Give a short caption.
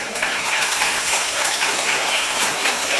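An audience of young children applauding, the clapping starting a moment in and running on steadily.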